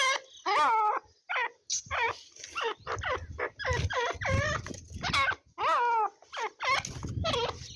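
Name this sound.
francolin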